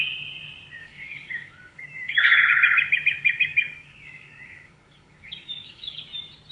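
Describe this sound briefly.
Small songbirds singing and chirping in repeated short phrases of rapid notes, with quiet gaps between phrases.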